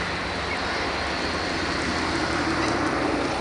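Diesel locomotive engine running with a steady low hum, swelling in the second half.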